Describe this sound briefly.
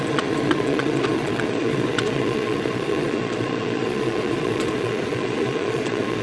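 A stir stick clicking and scraping against the inside of a glass Pyrex measuring cup as thick liquid plastisol with glitter is stirred: many small irregular ticks over a steady background noise.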